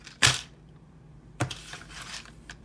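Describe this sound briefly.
Bubble wrap and plastic packaging being handled and unwrapped.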